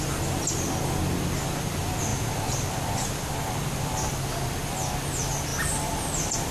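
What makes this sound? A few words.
ambience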